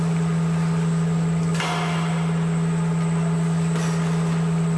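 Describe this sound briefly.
Steady loud low drone of cheese-dairy processing machinery running, with a few short clatters.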